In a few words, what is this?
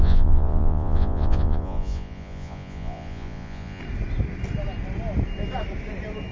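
road noise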